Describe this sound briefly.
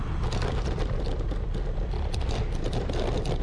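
Road traffic noise over a steady low rumble, with scattered clicks.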